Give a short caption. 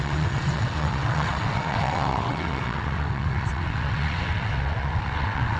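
Airbus A319-112's twin CFM56 turbofans spooling up to takeoff thrust.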